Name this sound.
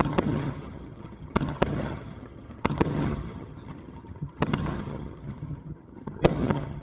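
firework cake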